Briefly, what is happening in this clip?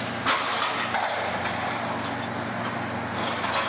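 Bridge demolition: a heavy engine running steadily, with scattered sharp cracks and knocks as the structure is broken up.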